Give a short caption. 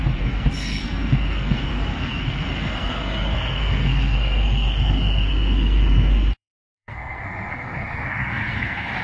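High Speed Train (Class 43 HST) sets passing, in three cut-together clips. First the rumble of Mk3 coaches with a steady high wheel squeal. After an abrupt cut, a power car runs through fast with a squeal and an even clatter of wheels over the rail, and after another cut comes loud low rumble with uneven bangs.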